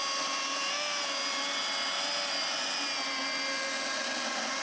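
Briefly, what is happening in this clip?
Milwaukee M18 Fuel cordless electric chainsaw with a 16-inch bar cutting through a thick log, its motor and chain whining steadily at full speed, the pitch sagging slightly at times under load.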